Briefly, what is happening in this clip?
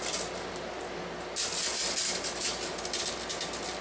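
Spice shaker of Cajun seasoning shaken in repeated bursts, a rapid rattling of the powder and granules.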